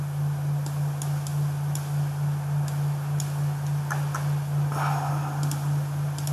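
Computer mouse clicking, a dozen or so scattered single clicks, over a steady low electrical hum, with a brief soft rustle about four and a half seconds in.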